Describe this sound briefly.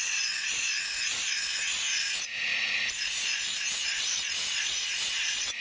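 Bench grinder's abrasive wheel grinding a steel axe head: a steady, high-pitched grinding hiss over the motor's whine.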